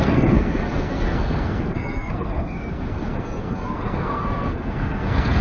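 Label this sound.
wind noise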